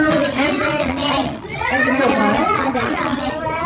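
Young children's voices talking and chattering over one another without pause.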